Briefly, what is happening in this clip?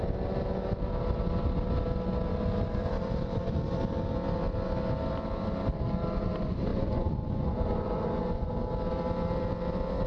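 Yamaha XJ6's 600 cc inline-four engine running through a de-baffled open exhaust under way, over steady wind rush.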